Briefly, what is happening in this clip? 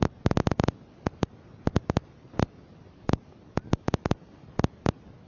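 A quick, irregular run of sharp cracks or pops over a low steady hiss.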